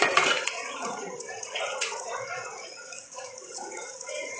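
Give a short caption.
Noodles and vegetables sizzling on a hot non-stick electric griddle, with a few clicks and scrapes of tongs and a ladle against the pan.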